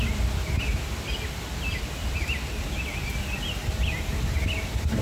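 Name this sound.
wind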